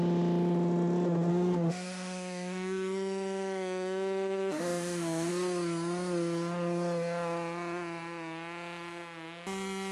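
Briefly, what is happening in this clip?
Two-stroke Koshine 150 pit bike engine being revved hard: a quick run of throttle blips.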